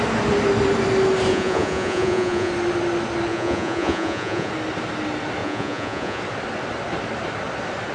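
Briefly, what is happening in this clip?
Kintetsu 1400-series electric train pulling into a station and braking: a running rumble with brief high wheel squeals on the curve, and a whine that falls slowly in pitch as it slows.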